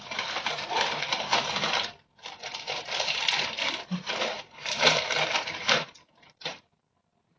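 Plastic wrapper of a Maggi instant-noodle packet crinkling as it is torn open and handled, in irregular bursts that stop about two-thirds of the way through.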